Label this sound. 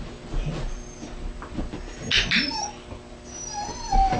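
dog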